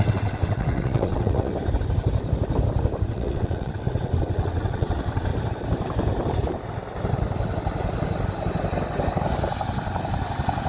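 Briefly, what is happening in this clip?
Boeing CH-47 Chinook tandem-rotor helicopter flying low and hovering, its twin rotors beating in a rapid, steady thud over a deep engine and rotor rumble.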